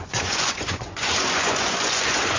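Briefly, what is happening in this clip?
Christmas wrapping paper being torn off a large cardboard box, in repeated rips with crackling and crinkling.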